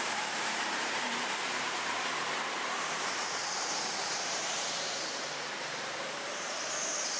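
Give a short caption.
Go-kart engines running on an indoor track, the engine note rising and falling as the karts speed up through the straights and slow for the corners.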